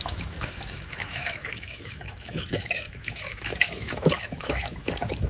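A pig chewing a strawberry: faint, irregular clicks of its jaws working.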